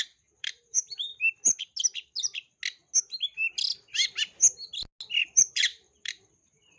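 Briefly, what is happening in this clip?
Long-tailed shrike (cendet) singing in full voice: a fast, varied run of sharp chirps, whistles and trills, filled with mimicked calls of other birds.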